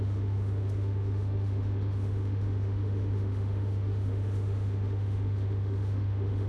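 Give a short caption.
A steady, low-pitched hum that holds one pitch with a few overtones above it and does not change.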